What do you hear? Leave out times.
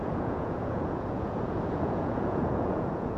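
Small waves breaking and washing up a sandy beach.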